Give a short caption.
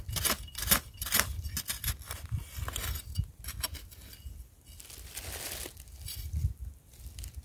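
Metal digging spade (a Thai sia) scraping and chopping into dry, crumbly soil in quick repeated strokes.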